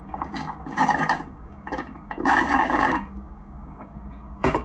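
Slurping a partly melted fruit smoothie through a straw, two rough sucking bursts, then a single sharp knock near the end.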